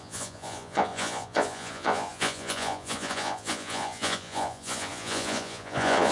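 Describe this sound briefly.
VW 1303S Beetle gearbox turned over by hand in gear.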